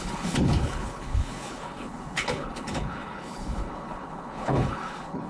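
Heavy thuds and lighter knocks on scaffolding as someone walks the timber boards and takes hold of a steel scaffold ladder to climb. There are two loud thumps about four seconds apart, with a few smaller knocks between.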